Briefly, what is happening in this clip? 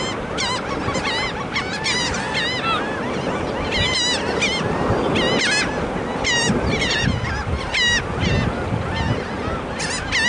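A mixed flock of ruddy turnstones, red knots and small sandpipers calling all at once, a dense chatter of many short, overlapping calls.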